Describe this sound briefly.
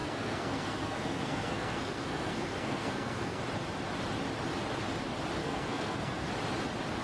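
Manroland Roland 708 eight-colour sheetfed offset press running in production.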